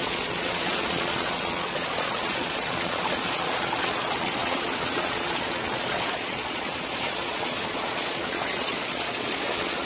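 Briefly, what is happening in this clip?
Shallow stream water rushing and splashing over a plastic sheet and net laid across the current: a steady, loud rush of water.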